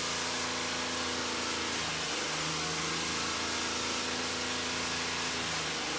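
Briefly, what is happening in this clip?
Chevrolet Cavalier Z24's 3.1 L MPFI V6, hood up, running hard at steady revs. The revs sag briefly and recover several times. It is a damaged engine that the owner judges to have a failed wrist pin, being run until it blows.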